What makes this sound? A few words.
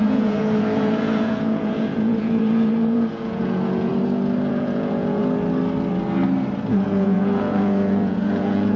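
race car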